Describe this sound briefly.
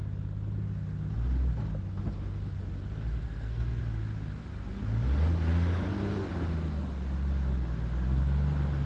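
Toyota LandCruiser 80 series engine running at low revs as the four-wheel drive crawls up a rocky track.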